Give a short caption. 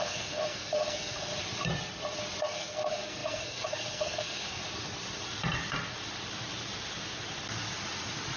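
Shallots and mushrooms sizzling in butter over high heat in a non-stick frying pan, a steady frying hiss.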